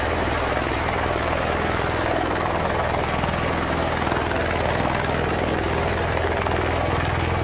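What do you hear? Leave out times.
Bell-Boeing V-22 Osprey tiltrotor taking off in helicopter mode: its twin turboshaft engines and proprotors run at full power, a loud rushing noise over a steady low drone.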